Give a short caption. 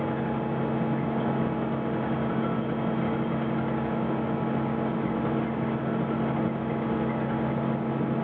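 Haco guillotine shear's motor running steadily: a constant hum with a steady tone, and no cutting stroke or impact heard.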